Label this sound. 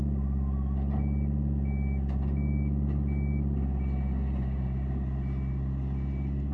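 skid steer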